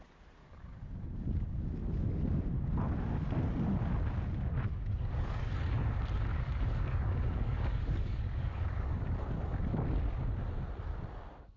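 Heavy wind buffeting the camera's microphone, as on a fast run down a snow slope. The loud rush builds about a second in, holds steady, then falls away near the end.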